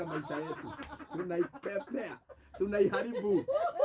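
A man and two women laughing together, with a short lull about two and a half seconds in.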